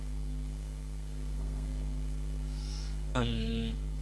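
Steady electrical mains hum on the recording: a constant low drone with a few fixed higher tones above it. A short voiced sound comes briefly about three and a half seconds in.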